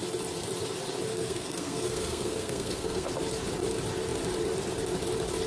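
Oil sizzling steadily in a frying pan around a whole fried tilapia and sautéed aromatics, with a steady hum underneath and a couple of faint spatula clicks about three seconds in.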